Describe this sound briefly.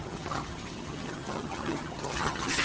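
Water trickling and sloshing in a plastic tub as a husky moves about in it.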